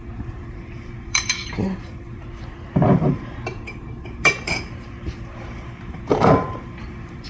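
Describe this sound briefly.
A metal spoon and a small bowl clinking and knocking against the wire rack of a metal sheet pan while butter is spooned onto baked tilapia.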